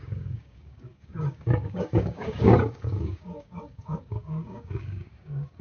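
Lion roaring: calls build to a loudest one about three seconds in, then break into a string of shorter grunts that taper off toward the end.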